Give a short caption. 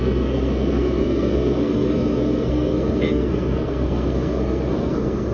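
Simulated diesel engine sound from 1/14-scale RC dump trucks, running steadily.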